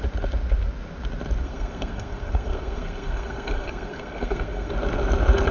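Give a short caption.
Longboard wheels rolling fast down asphalt with wind on the microphone.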